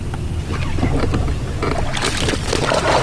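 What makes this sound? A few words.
water splash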